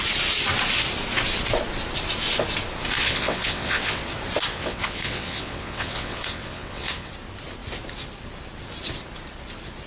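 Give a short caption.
A sheet of paper being folded and creased by hand.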